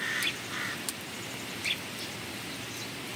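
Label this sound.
animal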